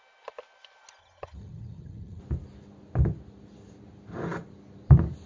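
Workshop handling sounds: a few light clicks, then several separate knocks and a brief scrape, the loudest knock near the end, as of tools and parts being handled on a bench.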